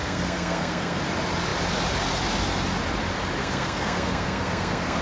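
Liebherr 954C high-reach demolition excavator at work, its diesel engine a steady low hum under a constant hiss of site noise. The hiss swells briefly a little past the middle.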